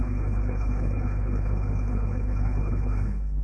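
Steady low hum with a faint high whine over it; part of the hum drops away about three seconds in.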